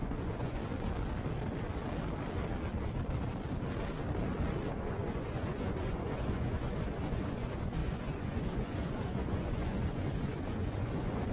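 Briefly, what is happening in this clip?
A motorcycle being ridden at a steady pace: constant engine, road and wind noise with no change in speed.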